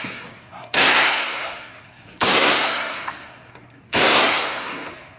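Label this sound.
rifle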